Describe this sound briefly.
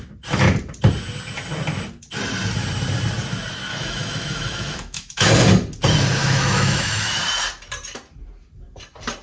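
Scattered clicks and knocks of tools and hardware being handled.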